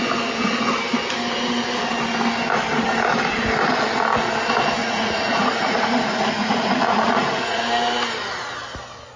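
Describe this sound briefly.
Electric hand mixer running steadily, its beaters churning through the stringy pulp and seeds inside a hollow pumpkin, with irregular clacks throughout.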